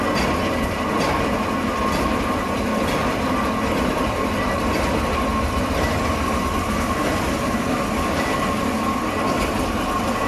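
A machine running steadily: a constant low rumble with a steady high whine over it.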